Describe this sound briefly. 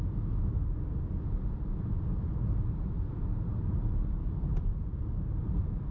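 2020 Volkswagen Jetta's 1.4 TSI inline-four and road noise while driving: a steady low rumble.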